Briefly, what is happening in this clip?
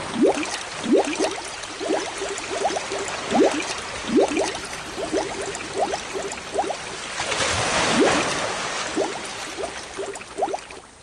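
Water bubbling and gurgling: a run of short bubble blips.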